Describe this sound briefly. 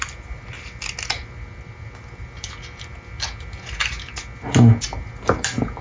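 Scattered light clicks and rubbing as small clamps are shifted along a voice-coil former on a metal winding spindle.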